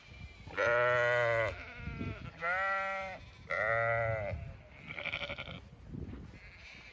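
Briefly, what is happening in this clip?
Zwartbles sheep and lambs bleating, a string of separate calls.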